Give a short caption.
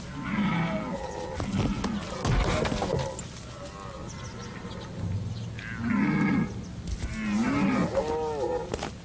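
Red deer stags roaring several times, with deep calls that swell and fall.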